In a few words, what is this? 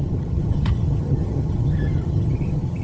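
fishing reel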